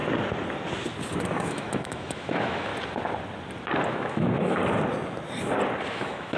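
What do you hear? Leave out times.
Firecrackers bursting at irregular intervals, about ten sharp bangs that each fade quickly.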